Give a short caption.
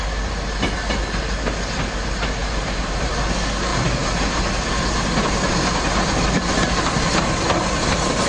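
Railway coaches rolling past close by, wheels clacking over the rail joints.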